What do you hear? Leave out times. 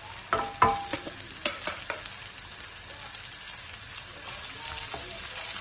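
Chunks of meat sizzling steadily in a non-stick frying pan, with a plastic slotted spatula knocking and scraping against the pan as the meat is stirred and turned.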